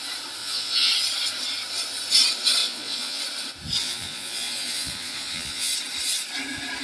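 Hissing water spray from a pressure washer striking a tractor's metal bodywork, with a short high chirp right at the start.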